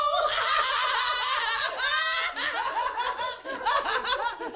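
High-pitched laughter: a quick run of short, repeated laughs.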